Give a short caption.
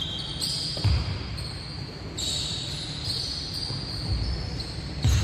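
Basketball being played on a hardwood gym court: sneakers squeaking and a ball bouncing.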